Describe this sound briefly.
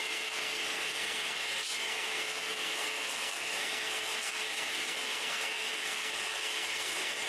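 Paintbrush strokes rubbing faintly on canvas over a steady hiss with a low hum.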